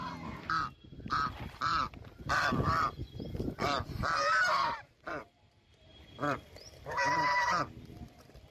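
White domestic geese honking repeatedly: a string of about a dozen short and longer honks, the loudest and longest about halfway through and again near the end.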